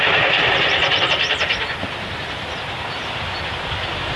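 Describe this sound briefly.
A steam-hauled train of coaches rolling away.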